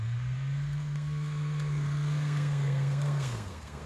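Off-road 4x4's engine pulling hard in low-range four-wheel drive. The revs rise at the start, hold steady for about three seconds, drop briefly near the end, then pick up again.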